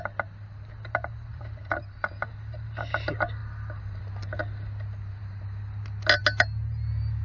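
Bailey V5 four-stroke paramotor engine running with a steady low hum that grows a little louder toward the end, overlaid with scattered sharp clicks and knocks, a quick cluster of them near the end.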